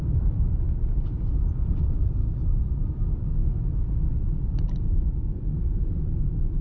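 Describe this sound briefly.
A car drives past on the street.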